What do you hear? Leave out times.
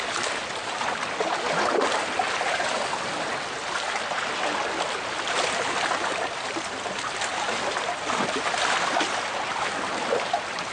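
Lake water gently lapping and trickling against a small boat's hull, a steady wash with small splashes here and there.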